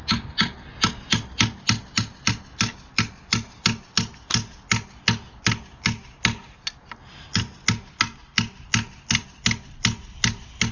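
Hand sledgehammer striking steel in quick, steady blows, about three to four a second, driving a half-inch carriage bolt out of a steel over-the-tire skid steer track.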